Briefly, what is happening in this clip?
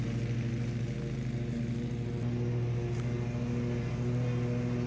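Bad Boy Elite zero-turn mower's engine running steadily with the cutting deck engaged as it mows a wet hillside, its pitch wavering only slightly.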